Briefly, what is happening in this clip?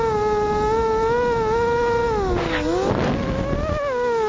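Emax Nighthawk racing quadcopter's 2280KV brushless motors with 5040 props whining, the pitch wavering constantly with throttle.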